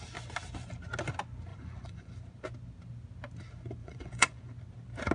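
Poster board being folded and pressed together by hand: scattered rustles, creases and light taps, with one sharp click about four seconds in.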